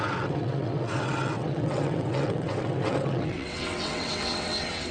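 Drill press motor running while the bit bores into a small block of lignum vitae, the cutting noise rising in several short spells. About three and a half seconds in it changes abruptly to a different steady machine hum with a thin high whine.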